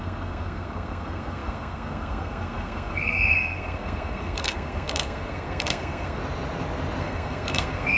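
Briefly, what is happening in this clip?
D10H (DFH21) diesel-hydraulic locomotive approaching slowly, its diesel engine a low rumble that grows steadily louder.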